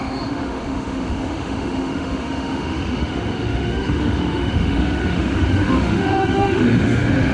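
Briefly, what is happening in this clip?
JR East E233-8000 series electric train pulling out and gathering speed.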